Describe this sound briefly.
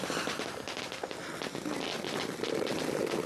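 Ground fountain firework spraying sparks.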